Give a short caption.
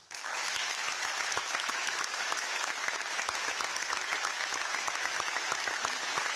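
Audience applauding.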